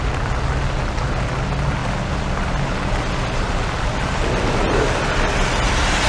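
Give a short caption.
Steady rain on a city street with road traffic.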